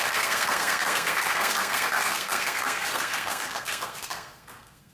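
Audience applauding: many hands clapping together, dying away about four and a half seconds in.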